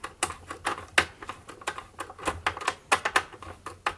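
Screwdriver turning a stubborn T20 Torx screw out of a sewing machine's metal base plate: a run of irregular light clicks and taps.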